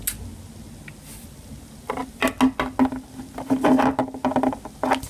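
A hard plastic toy figure tapped against a tabletop, the taps standing in for its footsteps as it is walked in. One lone tap comes first, then about two seconds in a quick, irregular run of a dozen or more taps.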